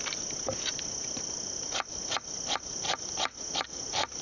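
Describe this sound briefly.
A knife chopping an onion on a board.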